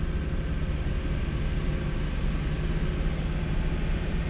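Diesel engine of a heavily loaded car-carrier truck heard from inside the cab, pulling steadily up a steep climb: a low, even rumble with a steady hum.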